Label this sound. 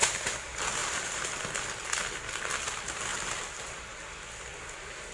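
plastic bag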